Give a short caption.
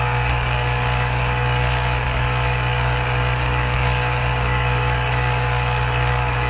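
Vehicle engine running steadily at highway cruising speed, a constant low hum with road and wind noise and no change in pace.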